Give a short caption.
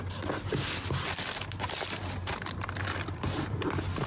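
Plastic packaging (cellophane and bubble wrap) being handled.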